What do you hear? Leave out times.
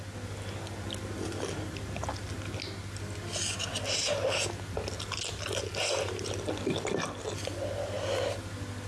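Close-miked eating sounds: a person slurping and chewing instant fried noodles in irregular bursts.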